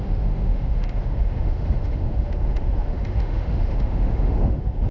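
Off-road 4x4 driving along a gravel track, its engine and tyres making a steady low rumble as heard from a camera mounted on the hood. The sound cuts off abruptly near the end.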